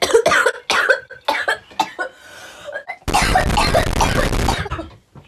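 A woman's coughing fit. It starts with a brief loud voiced cry, then a string of short hacking coughs, then a longer, rougher bout of coughing about three and a half seconds in.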